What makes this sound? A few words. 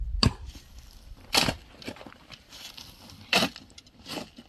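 hand tool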